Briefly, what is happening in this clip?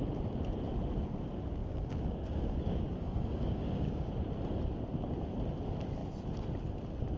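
Mountain bike descending a dirt singletrack at speed: wind buffeting the bike-mounted camera's microphone over the rumble of tyres on the trail, with scattered clicks and knocks from the bike.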